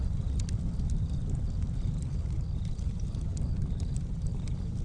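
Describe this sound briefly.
Wood fire crackling: irregular sharp pops and snaps over a steady low rumble.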